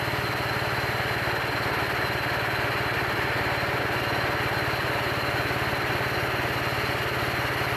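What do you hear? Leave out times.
Portable band sawmill's engine running steadily under load as the saw head moves along the rails and the band blade cuts through a log.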